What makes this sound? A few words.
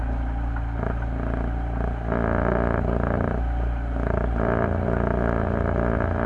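engine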